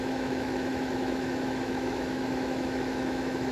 Sound effects > Other mechanisms, engines, machines
COMAv-Samsung Galaxy Smartphone, CU Seerite 6X6 Opaque Projector, Start, Run, Stop Nicholas Judy TDC
A Seerite 6X6 Opaque projector turning on, running and turning off.
projector, stop, seerite-6x6-opaque, start, turn-on, turn-off, Phone-recording, run